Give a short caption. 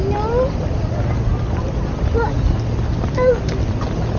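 Children's voices and short calls a little way off, with rising, high-pitched inflections, over a steady low rumble of outdoor background noise.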